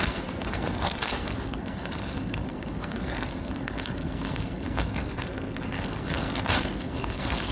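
Plastic courier mailer bag crinkling and rustling as it is torn open by hand, with a few sharp crackles, two near the start and two near the end.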